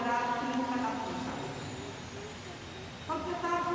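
A woman's voice reading aloud over a microphone, with a short pause in the middle.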